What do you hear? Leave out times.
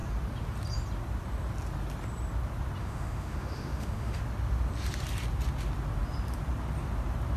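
Small birds giving short, high chirps scattered through, over a steady low rumble.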